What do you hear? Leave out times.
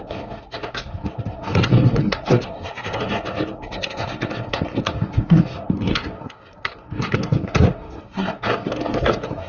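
Hand work on a concrete floor: rubbing and scraping with many sharp clicks and knocks, as fibreglass mesh is laid and fixed and a squeegee moves over the surface.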